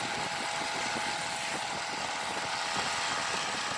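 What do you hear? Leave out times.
Small 330 brush-cutter engine fitted to a bicycle, running steadily at high revs as the bike is ridden along, a high engine whine with slight rises and dips.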